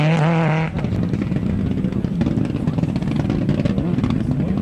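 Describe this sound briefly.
Rally cars on a gravel stage accelerating hard, engine pitch climbing and dropping back with each upshift, over a hiss of tyre and gravel noise.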